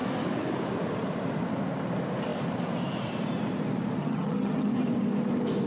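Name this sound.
background rumble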